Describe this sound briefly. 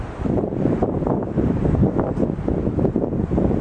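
Wind buffeting an outdoor microphone in irregular, rumbling gusts.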